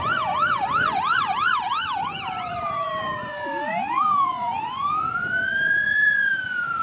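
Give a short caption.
Several police van sirens sounding at once, a fast yelp overlapping slower rising-and-falling wails, over engine and tyre noise.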